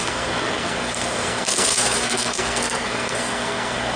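A brief rattling clatter of small hard pieces being handled at a shotshell reloading bench, starting about one and a half seconds in and lasting about a second.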